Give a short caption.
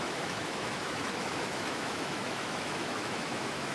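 Waterfall pouring into a pool: a steady, unbroken rush of falling and churning water.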